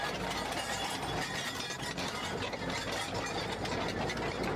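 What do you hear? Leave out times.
Old crawler bulldozer's engine running steadily as the machine drives along on its tracks.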